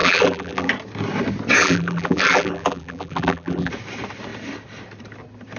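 Handling noise of a cable being pushed and dragged against plastic dashboard trim: several short scraping rustles, the loudest about a second and one and a half seconds in.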